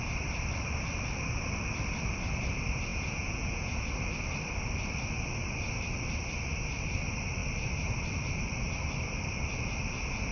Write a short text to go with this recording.
Insects swarm the forests in the suburbs of Chicago.